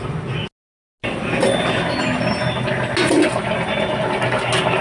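A metal pot lid clinks sharply once against an aluminium cooking pot about three seconds in, over the steady low sound of soup simmering in the pot. The sound drops out briefly about a second in.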